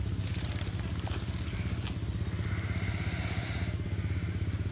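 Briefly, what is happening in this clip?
Komodo dragons feeding on a goat carcass: scattered faint crunching and tearing clicks as they bite and pull at the meat and bone, over a steady low hum.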